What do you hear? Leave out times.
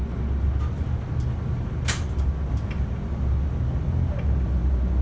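Volvo city bus heard from inside at the front.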